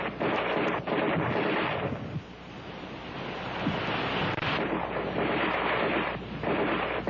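ArmaLite AR-10 7.62 mm rifle firing several short bursts of automatic fire with brief pauses between them, with a quieter stretch about two and a half seconds in, heard through a rough, worn old film soundtrack.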